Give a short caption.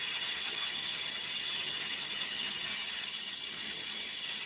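Handheld angle grinder running under load, its disc cutting a straight chase into a brick wall: a steady high motor whine over the rasp of the disc grinding through brick.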